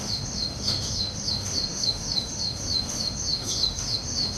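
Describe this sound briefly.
Canary singing.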